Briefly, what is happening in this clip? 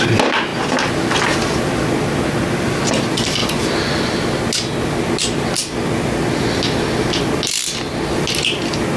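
Steel bolts and hand tools clinking and tapping against each other and against an LS 5.3L V8's front cover as the cover bolts are fitted.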